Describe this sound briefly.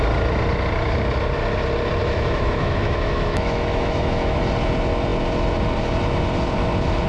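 Honda CRF300 Rally's single-cylinder four-stroke engine running steadily under way, its engine note shifting to a new pitch a few times.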